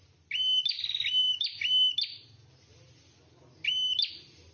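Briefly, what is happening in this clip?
Ashy tailorbird singing.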